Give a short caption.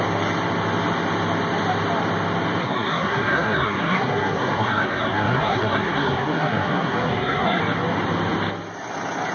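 Fire engines running at a fire scene.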